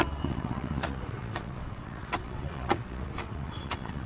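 Sharp knocks of wooden paddles against the stainless-steel pans of a street ice cream cart, about seven at a steady pace, over the low, steady rumble of road traffic.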